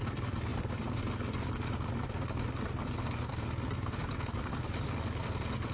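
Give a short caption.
The single-cylinder four-stroke engine of a 1999 Honda FourTrax 300 4x4 ATV running steadily under load as the ATV pushes snow with a front plow blade.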